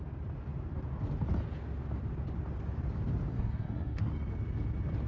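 Steady low rumble of a car's interior while driving: engine and road noise heard from inside the cabin. There is a faint click about three and a half seconds in.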